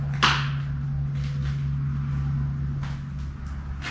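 Footsteps and knocks on old wooden floorboards, the clearest about half a second in, over a steady low hum.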